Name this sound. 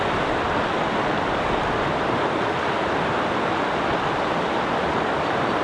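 river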